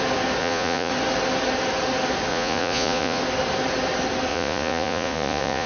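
A parked Scania coach running: a steady mechanical rush with a constant whine over it, and a brief hiss about two and a half seconds in.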